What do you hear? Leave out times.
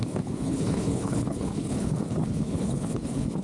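Wind buffeting the microphone of a motorcycle riding at road speed, a steady low rush, with the bike's engine running faintly underneath.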